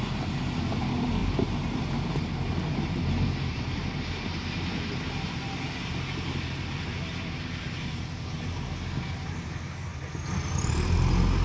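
JCB 4DX backhoe loader's diesel engine running as the machine drives and turns, growing clearly louder near the end as it revs up.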